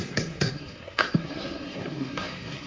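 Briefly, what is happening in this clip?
A steel ladle stirs rice through boiling spiced chicken stock in a large metal pot. The liquid sloshes steadily, and the ladle gives repeated sharp clinks against the pot.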